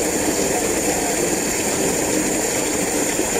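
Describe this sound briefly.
Steady outdoor background noise, an even hiss with a thin, steady high-pitched tone above it and no distinct events.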